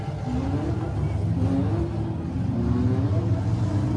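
Several six-cylinder demolition derby cars' engines running together, revving, with the engine pitch rising and falling over a deep, steady rumble.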